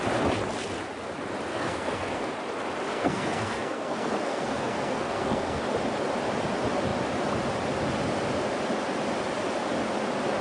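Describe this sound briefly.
Steady rushing of river whitewater rapids as a boat runs through them, with wind noise on the microphone.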